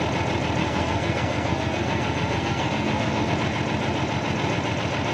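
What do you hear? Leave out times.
Backhoe's diesel engine running steadily, heard from inside the operator's cab, with an even, fast-knocking engine pulse.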